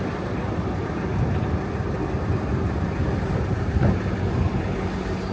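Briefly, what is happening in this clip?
Narrowboat's diesel engine running steadily under way, a low hum under a noisy wash.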